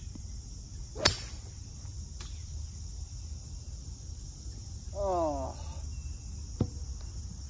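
Golf iron striking the ball with one sharp click about half a second in, over a steady high buzz of insects. A brief call with rising pitch follows a little after midway, and a fainter click comes near the end.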